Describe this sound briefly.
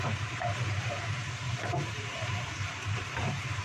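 Food sizzling in a non-stick wok while a wooden spatula stirs it, with irregular scrapes and taps of the spatula against the pan.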